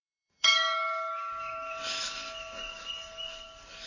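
A single bell-like chime struck about half a second in, after silence, ringing on with several steady tones and slowly fading away near the end. A faint background hiss comes in behind it.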